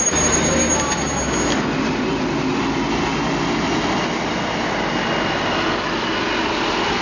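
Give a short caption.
Renault Agora city buses, standard and articulated, driving past one after another, their diesel engines running and rising and falling in pitch as they pull away, over street traffic. The sound changes abruptly several times.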